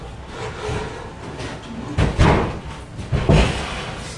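Quartz countertop slab being shifted onto wooden base cabinets: two heavy knocks about a second apart, the second the louder.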